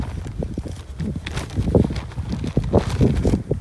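Irregular soft thumps and rustles of footsteps through pasture grass, over a low rumble of wind on the microphone.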